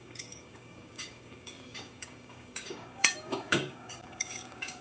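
Cutlery clinking against a plate while eating: scattered light clicks, with a sharper, brief ringing clink about three seconds in.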